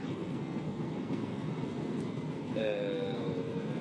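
Loud, steady rush of airliner cabin noise in flight, the engines and airflow heard from a window seat.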